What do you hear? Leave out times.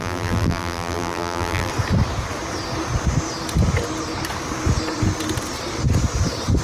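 Riding a bicycle on a paved path.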